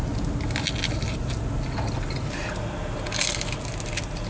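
A person biting into and chewing a slice of pizza close to the microphone: scattered mouth clicks and small crunches, with a short cluster of louder crunching near the end, over a low steady hum.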